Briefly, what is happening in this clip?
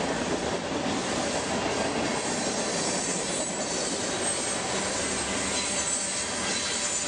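Freight cars of a long mixed freight train (flatcars, boxcars, covered hoppers) rolling past close by: a steady rumble and clatter of steel wheels on the rails. A thin high wheel squeal comes and goes as the cars take the curve.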